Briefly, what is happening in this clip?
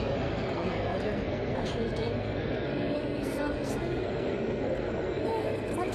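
Portable white noise machine playing steady noise beside a baby's car seat, over the road noise of a moving car.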